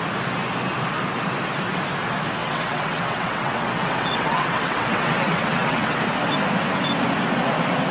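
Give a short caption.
Steady, high-pitched drone of insects, one unbroken tone, over a constant background hiss.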